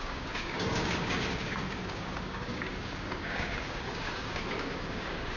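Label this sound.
metro train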